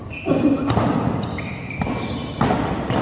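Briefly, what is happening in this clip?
Badminton doubles rally.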